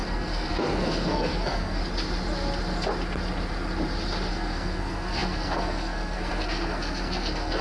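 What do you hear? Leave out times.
Steady low hum inside a passenger train carriage.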